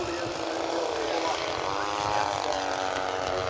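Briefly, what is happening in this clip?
Small RC model airplane engine running.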